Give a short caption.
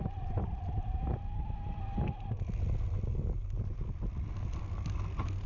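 Electric mountain bike riding a dirt and gravel trail: a constant low rumble of wind and trail vibration, with tyre crunch and frame rattles.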